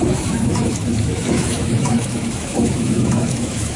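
FDKZB-350X servo pillow packing machine running while wrapping face masks: steady mechanical running noise with a sharp knock repeating about every one and a quarter seconds.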